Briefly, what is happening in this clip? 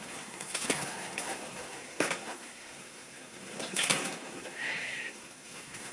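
Budgerigars' wings flapping in about four short bursts as they fly about a small room.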